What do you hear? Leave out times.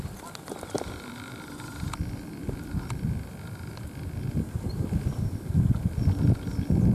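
Wind buffeting the microphone outdoors.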